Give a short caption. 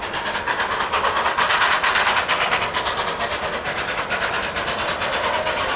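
Steam locomotive running close by, heard from a car pacing it: a loud, steady rushing noise with a fast, even rattle.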